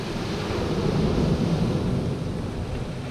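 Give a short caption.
Sea waves breaking and washing up over a shingle beach.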